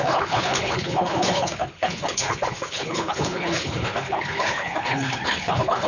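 Chickens clucking with many short, overlapping calls.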